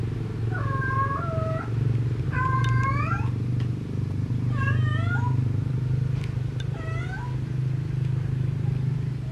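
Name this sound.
cat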